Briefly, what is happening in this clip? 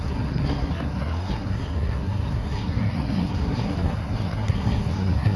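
Outdoor ambience: a low steady rumble with short, faint bird chirps now and then.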